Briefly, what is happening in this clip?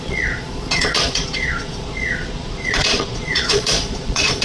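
Steel scriber scratching and clicking on a ribbed steel bar as it is marked along a metal ruler.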